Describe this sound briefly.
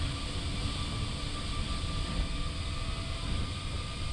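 Running sound heard inside an Osaka Monorail straddle-beam monorail car: a steady, loud rumble of its rubber tyres on the concrete track beam.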